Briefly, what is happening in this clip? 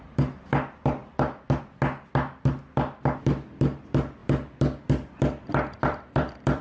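Metal meat mallet pounding a thin slice of beef tenderloin on a wooden chopping board to tenderize and flatten it.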